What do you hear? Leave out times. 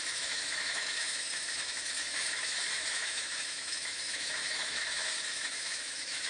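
Kärcher industrial vacuum cleaner running steadily while sucking up gravel and construction rubble, with stones rattling and clattering up the rigid wand and hose over the constant suction noise.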